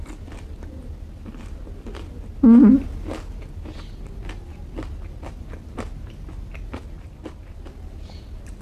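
Crunching of a crispy deep-fried chicken pakora being bitten and chewed, a scatter of short sharp crackles throughout. A brief vocal sound from the eater about two and a half seconds in is the loudest moment.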